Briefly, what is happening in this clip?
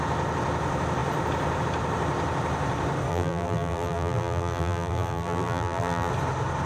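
Nissan Diesel city bus heard from the floor inside the cabin.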